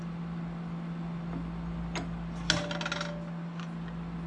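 Aluminum channel knocking against the milling machine's steel vise as it is shifted into position. There is a light tap about two seconds in, then a sharper clink with a short metallic ring, all over a steady low hum.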